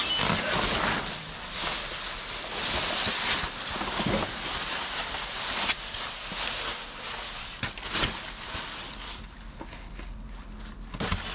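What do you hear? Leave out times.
Rummaging through dumpster contents.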